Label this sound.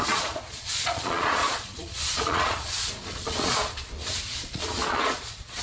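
broom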